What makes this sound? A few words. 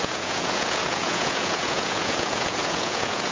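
rain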